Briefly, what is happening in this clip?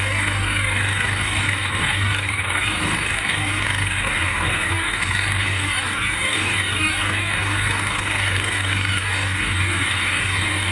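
Racing kart's small engine running steadily, loud and close, heard from the kart's own onboard camera.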